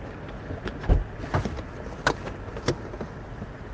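Car doors being handled while moving around an SUV: a few scattered clicks and knocks, with a heavier low thump about a second in.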